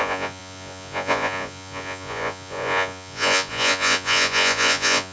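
Steel nuts and bolts of a small welded scrap-metal sculpture rattling and clicking as it is handled, a few soft scrapes at first, then a fast run of light metallic clicks, several a second, for about two seconds past the middle.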